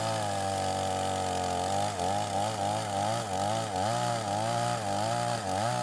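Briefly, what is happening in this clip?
Petrol chainsaw running at low speed with a few brief revs.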